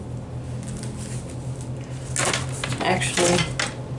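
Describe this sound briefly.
Small hard tools clinking and clattering against a table.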